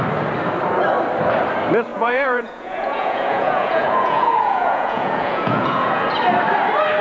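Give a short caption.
Basketball game in a gym: spectators' chatter and shouts throughout, with a basketball bouncing on the hardwood court and occasional thuds.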